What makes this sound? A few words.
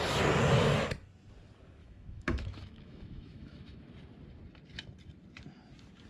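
gas torch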